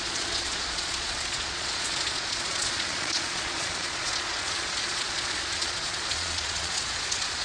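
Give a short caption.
Steady downpour of rain on pavement and cars, an even hiss with many close drops crackling through it and a low rumble underneath.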